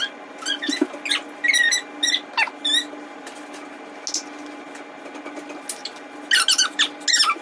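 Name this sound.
squeaks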